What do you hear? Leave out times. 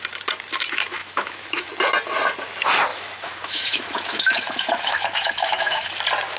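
Eating utensils and dishes clinking and knocking in quick, irregular taps.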